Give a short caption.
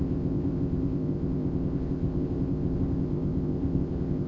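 Steady, loud rumble of a Boeing 737-700's CFM56-7B jet engines and rushing airflow heard from inside the cabin as the airliner climbs out after takeoff.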